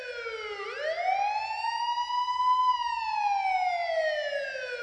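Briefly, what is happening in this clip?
Police siren on a slow wail.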